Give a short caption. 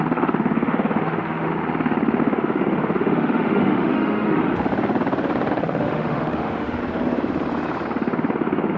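Military helicopter in flight, its rotor and engines running steadily with slow swells in level.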